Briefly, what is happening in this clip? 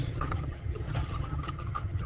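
Cardboard being cut and handled by hand.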